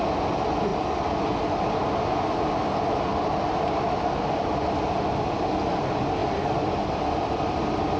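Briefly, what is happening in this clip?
Taichung MRT Green Line metro train running at a steady speed on elevated track, an even, unbroken rolling and motor sound heard from inside the car.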